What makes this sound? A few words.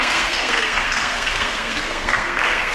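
applause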